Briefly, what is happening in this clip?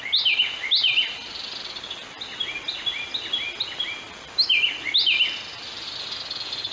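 A songbird singing.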